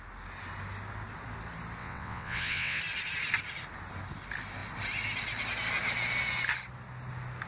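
Radio-controlled toy truck's motor and gears whining in two bursts of throttle, the first about two seconds in and the second a couple of seconds later, each cutting off sharply.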